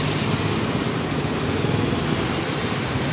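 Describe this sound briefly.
Street noise with a motor vehicle's engine running in a steady low hum.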